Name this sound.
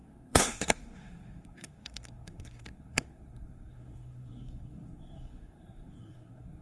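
air rifle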